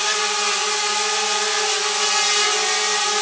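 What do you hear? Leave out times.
DJI Spark quadcopter hovering low, its four propellers and motors giving a steady whirring buzz with a fixed pitch over a hiss of rushing air.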